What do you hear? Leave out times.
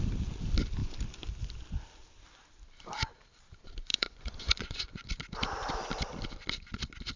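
Mountain bike rolling down a grassy dirt trail, heard from a handlebar-mounted camera.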